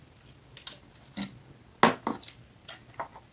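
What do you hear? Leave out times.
Hard plastic parts of a toy dollhouse clicking and knocking as it is handled: a scatter of short, sharp clicks.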